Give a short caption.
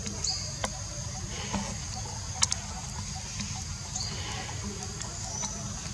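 Outdoor ambience of a steady high insect drone over a low rumble.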